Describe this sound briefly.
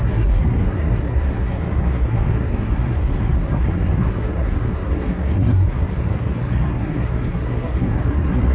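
Steady low road and engine rumble heard from inside a moving car's cabin.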